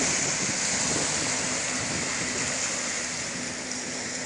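Wind and surf noise under the distant, steady drone of a Yamaha VX110 Sport WaveRunner's four-stroke engine running offshore. The engine tone settles in and holds steady from about one and a half seconds in.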